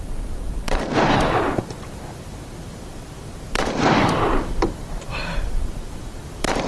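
Three shots from a Rock Island 10mm pistol firing 180-grain ball ammunition, about three seconds apart, each trailing off in about a second of echo.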